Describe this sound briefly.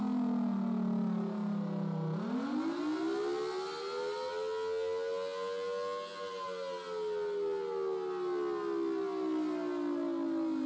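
Federal Sign & Signal Thunderbolt 1003 rotating-horn siren sounding a wail. Its pitch slides slowly down, sweeps quickly up to a peak.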